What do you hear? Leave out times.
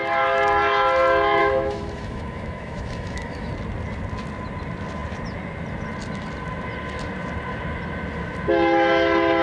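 Train horn sounding four blasts, long, long, short, long, over the steady low rumble of the train.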